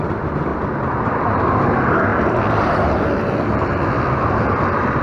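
Motorcycle engine running steadily, heard from the saddle, with road and traffic noise around it.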